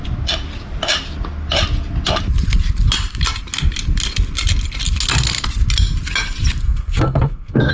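Handheld tube cutter being turned around a plastic-coated steel Irector pipe, with irregular metallic clicks and clinks as the cutter and pipes are handled and knock together. A louder knock comes near the end.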